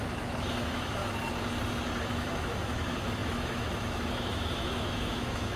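Steady low rumble of an idling vehicle engine, with a steady hum that drops away about four and a half seconds in.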